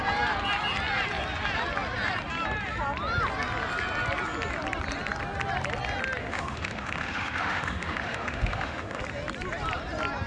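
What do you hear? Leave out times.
Several voices from players and spectators at a children's soccer game, calling and chatting at once, overlapping without clear words, over a low rumble.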